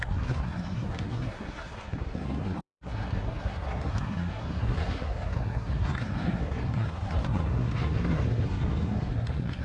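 Wind buffeting the microphone over waves washing against shoreline rocks: a steady rush with a heavy low rumble. The sound cuts out for a moment about two and a half seconds in.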